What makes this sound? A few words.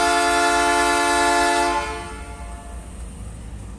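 train horn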